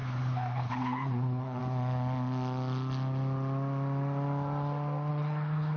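Hyundai rally car's engine pulling hard out of a hairpin and accelerating away, its pitch climbing slowly and steadily, with a couple of short sharp cracks in the first second.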